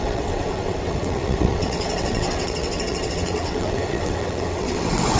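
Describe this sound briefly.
Passenger train running, heard from inside the coach.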